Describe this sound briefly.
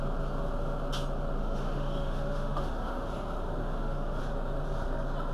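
Mercedes-Benz Citaro G C2 articulated bus's engine running steadily.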